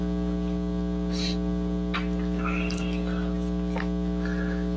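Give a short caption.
Steady electrical mains hum, a low buzz with several overtones, with a few faint clicks and knocks scattered through it.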